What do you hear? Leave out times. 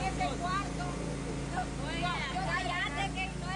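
People talking in Spanish over a steady low machine hum that runs without a break.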